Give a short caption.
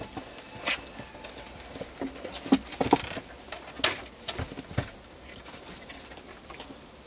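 Kittens scampering and wrestling in and around a cardboard box: irregular scratching, scuffling and light pattering of paws and claws on cardboard and floor, with sharp scrapes scattered throughout.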